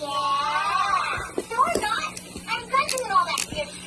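Scissors snipping through the packing tape and cardboard of a shipping box: a few sharp clicks spread over the last few seconds. A soft voice comes first.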